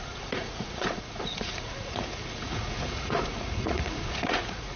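Footsteps of hard-soled shoes on cobblestones: a series of sharp, irregularly spaced steps.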